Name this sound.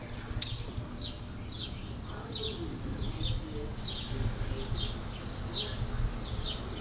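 bird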